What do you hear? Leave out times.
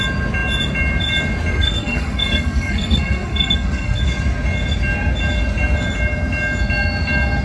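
Railroad crossing bell ringing steadily and repeatedly while a freight train of boxcars rolls through the crossing.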